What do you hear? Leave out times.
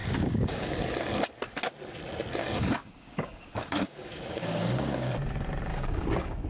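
Skateboard wheels rolling on concrete, broken by repeated sharp clacks of the tail popping and the board landing as 360 flips are done.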